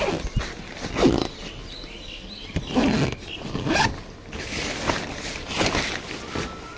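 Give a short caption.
Tent door zipper being pulled in several separate strokes, with the nylon tent fabric rustling as the flap is pushed aside.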